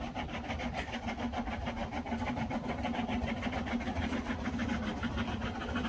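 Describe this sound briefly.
Narrow-gauge steam locomotive and its coaches drawing into the station, growing louder as the train nears.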